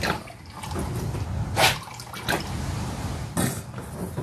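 Gear oil being squeezed from a plastic squeeze bottle through its nozzle into a manual transmission's fill hole: a low gurgling rumble of oil going in, broken by about five short sharp splutters as the bottle is squeezed.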